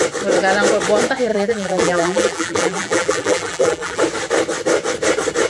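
Coconut flesh being grated by hand: fast, rhythmic scraping strokes, about five a second, wood and coconut rasping against the grater.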